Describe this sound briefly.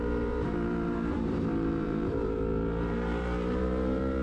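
Yamaha MT-03 parallel-twin engine running loud through an SC-Project full exhaust at highway speed. Its note climbs slowly under throttle several times, each climb broken by a brief dip in pitch.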